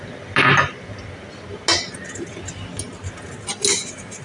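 Spoon scraping and pressing wet tamarind pulp against a steel mesh strainer: three short, sharp scrapes about a second apart, with light clicks between.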